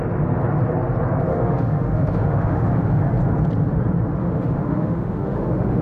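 Steady jet roar of a twin-engine airliner climbing out just after takeoff, a deep, even rumble with little high-pitched content.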